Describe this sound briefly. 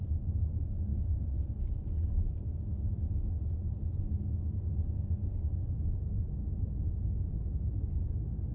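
Car driving along a road: a steady low rumble of tyre and engine noise.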